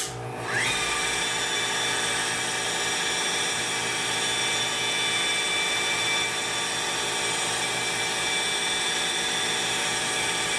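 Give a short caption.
Flex 12-3 100 wet polisher spinning a 500-grit NSI pad over wet quartz countertop, a steady motor whine.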